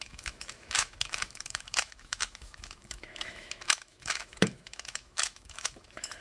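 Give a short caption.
Stickerless Dayan GuHong 3x3 speed cube being scrambled by hand: rapid, irregular plastic clicks and clacks as its layers are turned.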